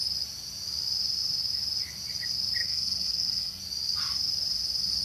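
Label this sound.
insect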